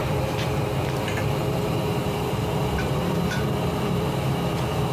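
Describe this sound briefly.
A steady low mechanical hum, with a few faint metallic clicks.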